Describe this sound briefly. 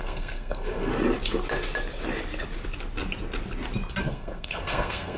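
Metal serving spoon clinking and scraping in a stainless steel pot as food is scooped out, with scattered light clicks of cutlery on dishes and one short ringing clink.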